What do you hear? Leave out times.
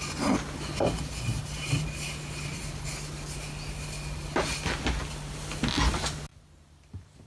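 Palm rubbing and smoothing a paper template flat onto a wooden board: an irregular dry brushing scrape.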